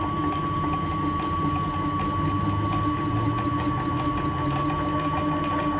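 Homemade small CNC lathe running: the spindle turns a cast iron workpiece while the tool carriage feeds in toward it, giving a steady motor whine over a lower hum, with no cutting yet.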